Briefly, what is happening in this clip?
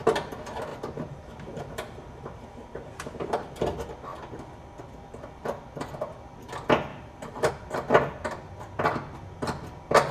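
Hand tools clicking and tapping on a rusted steel bolt, a long run of quick, irregular metallic clicks with a few louder knocks.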